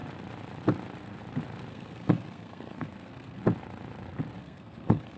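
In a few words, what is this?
windscreen wiper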